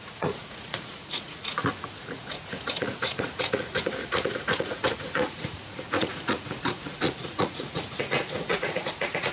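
Scissors cutting through felt: a long run of short, quick snips, sparse at first and coming thick and fast through the middle.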